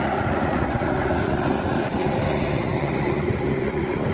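New Holland TS6.120 tractor's four-cylinder turbocharged, intercooled diesel running steadily under load while pulling a heavy 26-disc harrow, its discs working through dry soil.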